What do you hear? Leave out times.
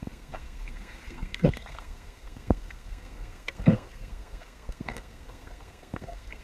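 Underwater noise heard through an action camera's waterproof housing as a freediver swims up: irregular muffled knocks and clicks over a low water rumble.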